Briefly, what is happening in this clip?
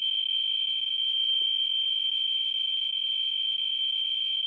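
Geiger counter's speaker sounding a continuous high-pitched buzz as its probe sits over a radium-painted toggle switch. The clicks come so fast that they run together into one steady tone, the sign of a high count rate from the radium.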